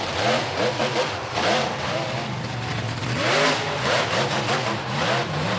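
Monster truck engine revved hard in quick repeated bursts, its pitch rising and falling again and again, loud and rough over a dense exhaust roar.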